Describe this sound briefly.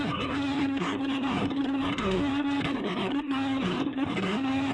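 Loud, steady hum of a multirotor drone's electric motors and propellers, heard from the camera mounted on the craft.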